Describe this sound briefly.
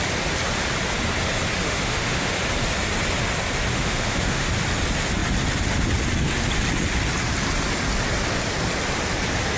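Steady rush of flowing water: hot spring water gushing on its own from a broken supply pipe and splashing down over iron-stained rocks, blended with a river's rapids.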